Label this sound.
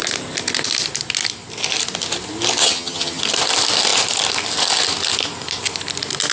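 plastic bag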